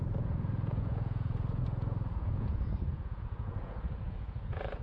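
Small motorcycle engine running steadily under way, its rapid low pulsing continuous, with rushing wind and road noise over it.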